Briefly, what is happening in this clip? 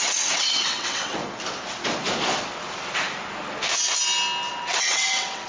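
Airsoft rifle fired in several quick strings of shots, with sharp metallic clinks and brief ringing after some of them.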